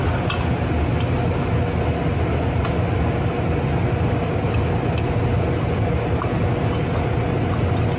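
Sparse light clicks and clinks of metal carburetor parts as the two halves of a Marvel-Schebler TSX422 carburetor are handled and fitted together, over a steady low hum.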